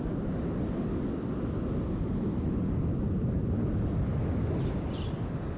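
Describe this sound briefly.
Wind buffeting the microphone of a camera on a moving bicycle: a loud, steady, low rumbling noise.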